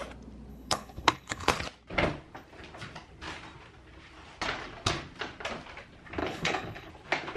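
A house door being opened, with a run of knocks and clicks, then paper grocery bags rustling as they are carried in.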